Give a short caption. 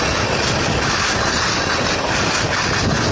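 CSX freight train's cars, covered hoppers and boxcars, rolling past at close range: a steady, loud wheel-on-rail noise with many short knocks.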